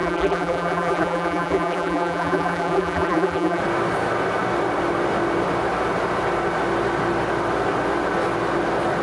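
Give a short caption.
OrlyVal VAL automated light-metro car running at a steady speed on its rubber tyres along the concrete guideway, heard from inside the car: a constant running drone with a held whine.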